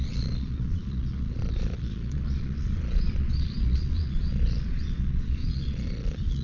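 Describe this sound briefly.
A cat purring steadily as its head is stroked.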